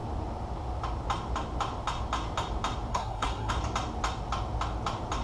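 Ratchet wrench on a stuck filter clicking steadily, about four sharp clicks a second, starting about half a second in.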